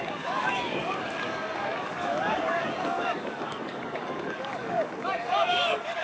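Several voices shouting and calling out over one another throughout, players and sideline teammates calling during a point of ultimate frisbee.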